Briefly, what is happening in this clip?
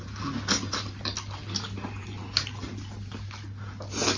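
People chewing and biting through a meal of curry and roti, with irregular small clicks and crunches over a steady low hum.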